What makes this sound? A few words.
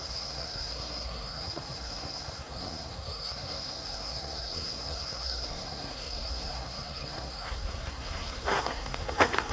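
footsteps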